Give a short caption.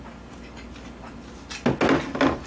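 A person eating tray jjajangmyeon: quiet chewing and a few light clicks.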